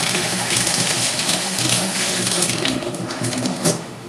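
Kitchen tap running into a stainless steel sink while a foam filter sponge is rinsed and squeezed under the stream. The water stops between three and four seconds in, with a short sharp knock just before the end.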